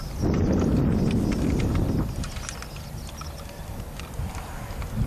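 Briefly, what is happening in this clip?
Wind buffeting the microphone, a low rumble that swells and fades, with scattered knocks and clicks from handling a caught channel catfish with fish grippers in the boat.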